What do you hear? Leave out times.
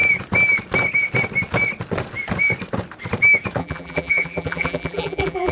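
A light-up plastic toy whistle blown in short high-pitched toots on one steady note.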